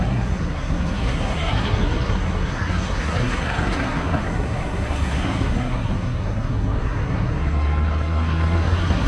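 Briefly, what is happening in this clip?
Busy street traffic: the engines of passing vehicles, a steady low rumble with road noise.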